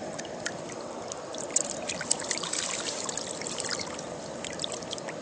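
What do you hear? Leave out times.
River water running steadily through a shallow riffle.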